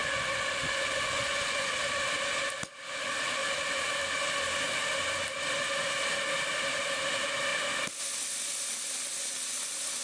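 Safety valve on a 7¼-inch gauge model Orenstein & Koppel steam locomotive's boiler lifting and blowing off steam: a steady hiss with whistling tones in it, a sharp click about a third of the way in, and the hiss suddenly turning brighter and higher about three-quarters through. It signals that the boiler is up to working pressure.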